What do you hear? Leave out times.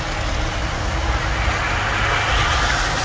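Steady low rumble of an idling semi truck diesel engine, heard inside the cab.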